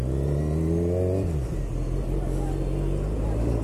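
Kawasaki Z1000 inline-four motorcycle engine heard from on board while riding. The revs climb under acceleration for about a second and a half, then drop sharply as the throttle eases, and the engine runs steadily at lower revs.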